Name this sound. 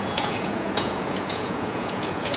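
fork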